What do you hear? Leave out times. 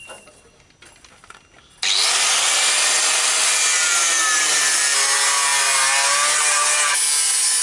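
Angle grinder cutting into a rusted steel chassis bracket.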